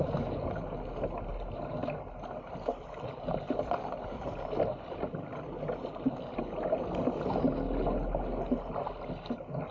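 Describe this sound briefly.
Water rushing and splashing along the hull of a Stealth 457 fishing ski paddled at sea, with paddle blades dipping and spray spattering in a steady, uneven wash.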